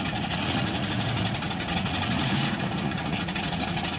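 Mud truck's 468 big-block V8 running steadily at low revs as the lifted pickup creeps through a mud hole.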